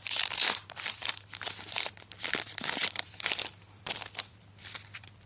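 A trading card pack's wrapper being torn and crinkled by hand, in quick rustling bursts for about four seconds. Then a few faint clicks follow as the cards are handled.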